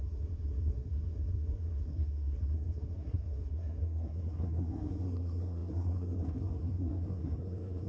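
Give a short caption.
Dirt late model's V8 engine idling with the car standing still, a steady low rumble heard from inside the cockpit.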